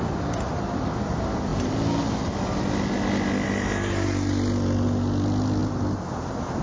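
Dirt bike engine running as it rides closer across the sand, its note coming up about one and a half seconds in, loudest midway, and dropping away about six seconds in. Wind on the microphone throughout.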